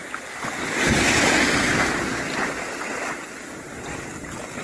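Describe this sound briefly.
Small waves washing onto a beach, with wind buffeting the microphone.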